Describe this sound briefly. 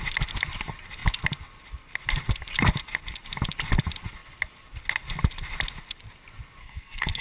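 Mountain bike clattering down a bumpy dirt trail: frequent irregular sharp knocks and rattles as it hits bumps, with bursts of low tyre rumble over the ground.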